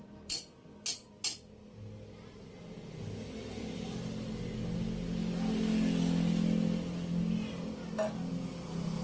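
Three sharp metal clinks of a steel spatula or container against a wok in the first second and a half, then a motor vehicle's engine passing by: a low rumble that builds to a peak about halfway through and fades away near the end.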